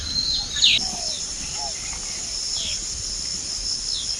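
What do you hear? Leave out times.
A steady, high-pitched chorus of insects.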